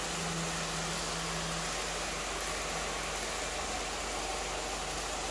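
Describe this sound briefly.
Steady rolling hiss of a long Kato N scale container train running along the track, with a faint low hum that wavers in pitch.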